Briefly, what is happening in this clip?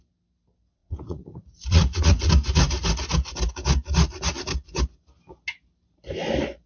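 A carrot being shredded on a metal box grater: quick, even strokes in three runs.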